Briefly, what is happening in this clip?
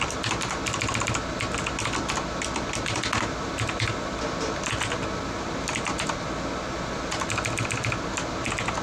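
Typing on a computer keyboard.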